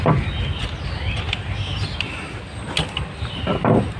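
Handling noise as a wire is worked into the terminals of a plastic electrical switch board: two short scuffs, one near the start and one near the end, and a sharp click just before the second. Faint bird chirps sound in the background.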